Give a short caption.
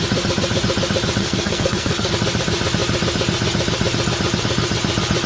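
Champion two-stage air compressor with an R15 pump driven by a 3 hp single-phase electric motor, running steadily with a fast, even pulse of pump strokes over a low hum.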